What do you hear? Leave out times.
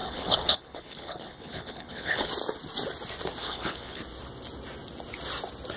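Australian shepherd–corgi mix dog playing excitedly, rolling and scrabbling against a fabric dog bed on carpet: irregular rustling and scuffling, with dog noises mixed in and a couple of sharp knocks.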